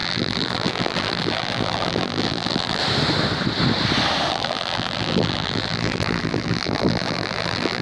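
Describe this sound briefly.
Small sea waves breaking and washing over a pebble beach, a steady rush of surf with many short clicks in it, with wind rumbling on the microphone.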